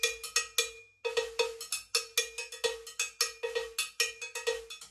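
Drum-kit cowbell struck rapidly with the side of a drumstick rather than the tip, giving a louder, higher-pitched clank. The clanks come about five a second, with a brief pause about a second in.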